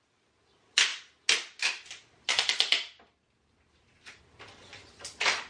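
Blue painter's tape being pulled off the roll in a few short rips, one of them a quick run of crackling ticks as the adhesive lets go.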